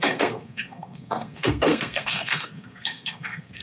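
Scattered clicks, knocks and rustles of handling noise close to a microphone, irregular and of varying loudness.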